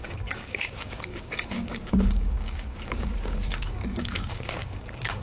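Two people biting and chewing fried samosas and raw green chillies, with many short crisp crunches, and a dull low thump about two seconds in.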